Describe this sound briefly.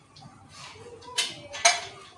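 Metal parts of a satellite dish's feed-arm bracket clicking and clinking as they are fitted and tightened by hand.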